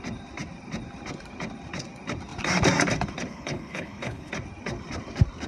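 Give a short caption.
HP Officejet 4500 all-in-one inkjet printer's mechanism running.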